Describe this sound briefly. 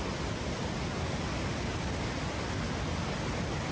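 Rushing white water of the Düden River and Waterfall, a steady, even rush.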